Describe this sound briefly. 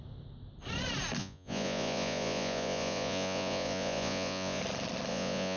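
Ryobi 18V cordless impact driver driving screws into a couch leg's mounting block. It runs in a few short bursts.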